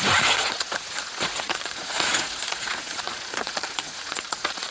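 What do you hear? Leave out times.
Rain tapping on a tarp shelter, many irregular drops over a steady patter.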